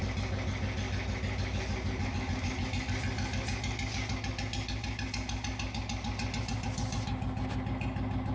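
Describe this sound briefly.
Royal Enfield Bullet 350 single-cylinder four-stroke engine idling steadily with the decompressor pin fitted, with an even, regular beat.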